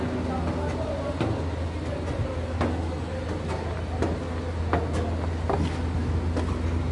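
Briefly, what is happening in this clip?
Construction-site background: a steady low machine hum with irregular knocks and clicks scattered throughout.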